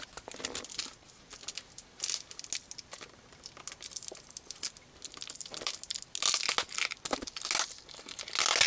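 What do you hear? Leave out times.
A small cardboard parcel being ripped open by hand.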